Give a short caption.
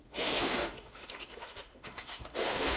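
A person slurping ramen noodles in spicy broth.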